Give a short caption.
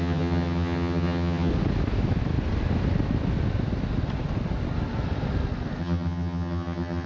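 Yamaha Tracer 7's 689 cc parallel-twin engine running on the road.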